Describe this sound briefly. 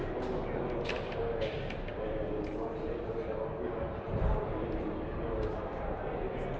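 Indistinct speech with no clear words.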